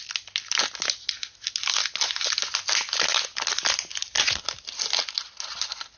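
Foil wrapper of a Pokémon trading card booster pack crinkling and tearing as it is picked and peeled open at its crimped top: a run of irregular sharp crackles and rustles.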